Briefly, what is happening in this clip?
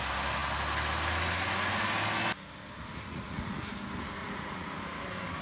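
Nissan Patrol off-roader's engine running steadily under load in mud, with a strong low drone.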